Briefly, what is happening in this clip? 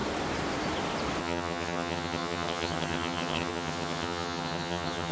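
Steady outdoor background hiss, with a small bird chirping now and then in quick runs of three or four short high notes.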